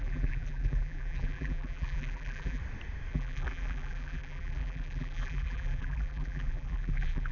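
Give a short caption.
Sea swell sloshing and waves breaking against rocks, with a steady low rumble of water and wind on the microphone at the waterline.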